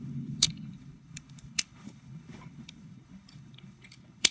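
Stroller harness straps being handled, with fabric rustling and small plastic ticks, and two sharp clicks, one just under two seconds in and a louder one near the end as the plastic harness buckle is pressed together.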